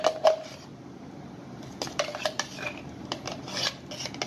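Utensils clinking and scraping against a stainless-steel bowl and mixer jar as mango pulp is scraped into the curd, in short clusters of clicks with a brief metallic ring: one at the start, another about two seconds in, and more near the end.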